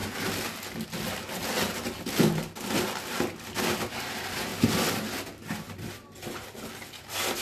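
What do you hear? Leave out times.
Plastic shopping bags and plastic-wrapped packages rustling and crinkling as they are handled and unpacked, with brief lulls now and then.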